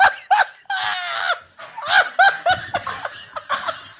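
Two men laughing hard together, in a run of short bursts with one longer, high-pitched stretch about a second in.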